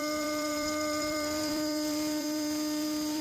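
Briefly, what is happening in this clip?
CNC router spindle at about 18,000 RPM driving a carbide end mill through aluminium: a loud, steady, high-pitched machining whine with a heavy chip load.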